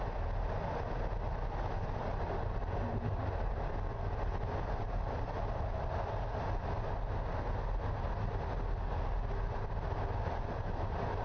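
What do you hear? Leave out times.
Passenger train carriage running steadily at speed, heard from inside: a constant rumble from the wheels and running gear mixed with the rush of air, holding even throughout.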